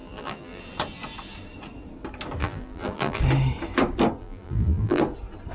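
Sharp metallic clicks and knocks of hand work on a van's door and lock mechanism, with a couple of duller thumps about halfway and near the end.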